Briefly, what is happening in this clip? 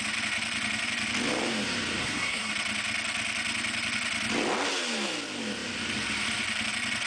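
Ducati Monster S4RS's Testastretta L-twin running through a Termignoni full exhaust system with the baffles removed.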